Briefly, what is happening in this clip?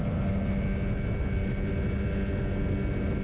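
Outboard motor on a fibreglass fishing boat running steadily at speed, its engine note held even over a constant rush of wind and water noise.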